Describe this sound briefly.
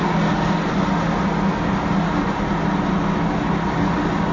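An engine idling steadily, a continuous low hum with a fainter steady higher tone over it.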